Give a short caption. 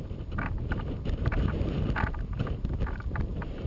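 Wind buffeting the microphone of a camera towed behind a flying paraglider: a loud, steady low rumble of rushing air, broken every so often by short clattering knocks.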